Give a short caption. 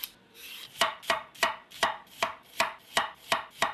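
Chef's knife slicing an onion into rings on a wooden cutting board.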